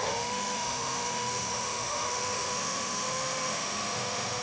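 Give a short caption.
Stihl FS 56 RC two-stroke gas string trimmer running at high throttle while cutting grass. Its engine pitch repeatedly sags and climbs again as the throttle is eased and squeezed.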